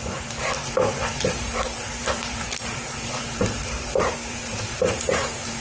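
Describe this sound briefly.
Wooden spoon stirring and scraping food in a nonstick frying pan, with irregular knocks of the spoon against the pan over a steady frying sizzle. Spice powders are being sautéed with chicken, carrot and egg.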